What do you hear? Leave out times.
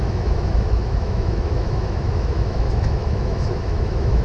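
Steady low rumble with a hiss above it inside a Boeing 777 cockpit as the airliner taxis.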